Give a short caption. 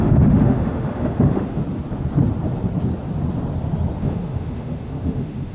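Thunderstorm: a clap of thunder rumbling over steady rain and slowly fading.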